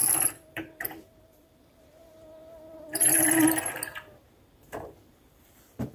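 A rope hauled by hand to hoist a plastic pail up into a tree: two pulls of rope friction, a short one right at the start and a longer one about three seconds in, with a faint steady squeak under them. A few light clicks or knocks fall between and after the pulls.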